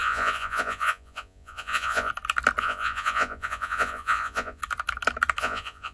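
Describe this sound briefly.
Steady, fast typing on a GK61x mechanical keyboard with an aluminium plate, Krytox-lubed Tealios v2 linear switches and cherry-profile PBT keycaps: a dense, clacky patter of keystrokes with the spacebar's thocks among them, broken by a few brief pauses.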